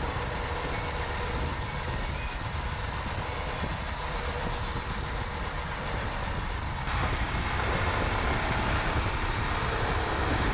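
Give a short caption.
Suzuki GrassTracker BigBoy's single-cylinder engine running under way, mixed with heavy rushing wind noise.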